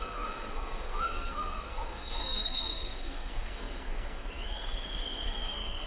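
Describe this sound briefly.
Forest birds calling.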